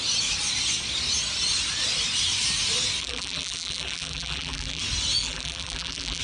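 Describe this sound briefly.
A large flock of birds chattering and calling all at once in a dense, unbroken din.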